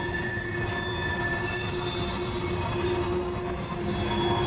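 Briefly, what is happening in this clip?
BNSF covered hopper grain cars rolling across a steel railroad bridge, their wheels squealing in several steady high tones over a constant rumble of wheels on rail.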